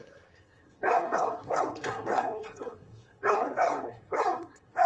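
Dogs barking in quick runs of three to five barks, about three a second, beginning about a second in.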